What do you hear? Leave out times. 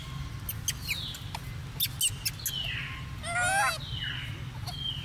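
Macaques giving high-pitched squeaks and chirps.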